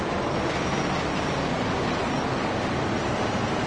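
Steady rumbling noise on board a moving cargo ship, with a strong low rumble and a rushing hiss that does not change.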